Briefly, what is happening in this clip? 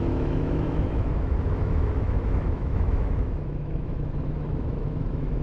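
BMW G310GS motorcycle's single-cylinder engine running steadily while riding through city traffic, mixed with road noise.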